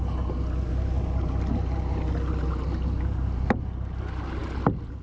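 Outboard motor idling steadily, with wind noise on the microphone. Two sharp clicks a little over a second apart in the second half.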